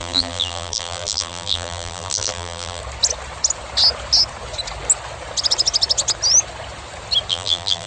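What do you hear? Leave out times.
Kolibri ninja (konin) sunbird singing: fast runs of high-pitched chirps and quick trilled phrases in bursts, over a steady background hiss.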